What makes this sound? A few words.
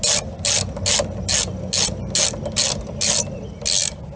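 ratchet wrench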